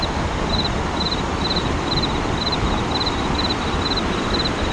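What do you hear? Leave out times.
Rushing water from the waterfall's stream, a steady hiss across all pitches.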